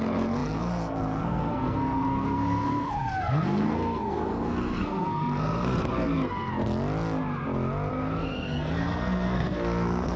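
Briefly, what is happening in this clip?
Cars doing donuts and slides: engines revving up and falling back over and over, with tires squealing as they spin on the pavement.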